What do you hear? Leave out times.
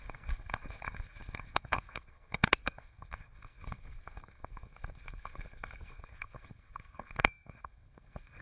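Dense rustling and clicking from a camera strapped to a walking dog's back, jostling with its steps, with a few sharper knocks.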